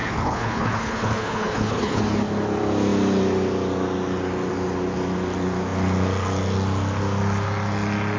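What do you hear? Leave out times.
Cars passing by on the road, their engine and tyre noise swelling and fading.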